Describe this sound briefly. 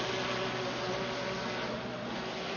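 Pro Boat Mini-C electric RC catamaran running at speed on the water.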